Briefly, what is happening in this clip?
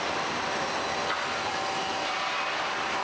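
CNC angle-steel punching and shearing line running.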